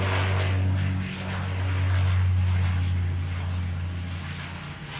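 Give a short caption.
Saab 340B twin-turboprop airliner landing.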